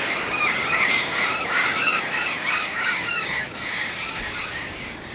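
A flock of birds calling, many short calls overlapping, fading away near the end.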